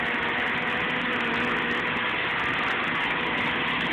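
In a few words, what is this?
tractor engine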